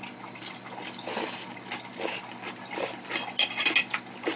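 Close-miked wet chewing and lip-smacking of a person eating, with a quick cluster of louder clicks a little past halfway. A faint steady electrical hum sits underneath.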